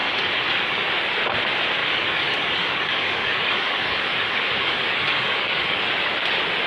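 Steady hiss with a faint scatter of small ticks, and one sharp click about one and a half seconds in.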